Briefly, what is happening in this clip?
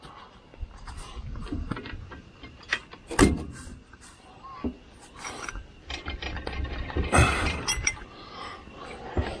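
Steel hydraulic cylinder rod being pushed and pulled out of its barrel by hand, with irregular metal knocks, clunks and scrapes.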